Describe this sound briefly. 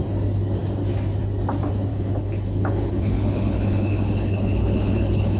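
Steady low electrical hum and rumble at the hob, with two light clicks of a spoon against the pot.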